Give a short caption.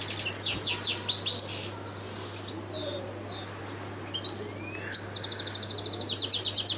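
European goldfinch singing.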